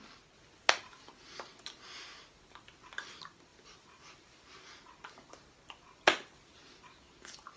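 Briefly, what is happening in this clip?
Small hand, mouth and clothing noises of a person signing in silence: scattered soft rustles and light clicks.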